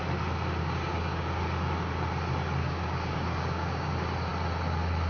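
New Holland D180 crawler bulldozer's diesel engine running steadily with a deep drone as the machine pushes a heap of dirt with its blade.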